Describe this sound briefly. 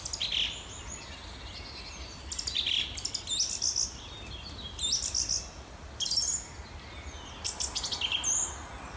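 Songbirds chirping and singing.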